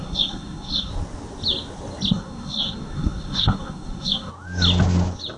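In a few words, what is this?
bird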